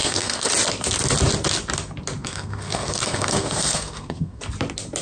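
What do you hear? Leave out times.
Irregular rustling and crinkling as sheets of paper are handled and a paper pad in a plastic wrapper is picked up and turned over, the plastic crinkling.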